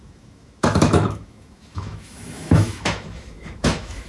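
Handling noise on a tabletop as reels of solder are picked up and moved: a rustle about a second in, then a few sharp knocks.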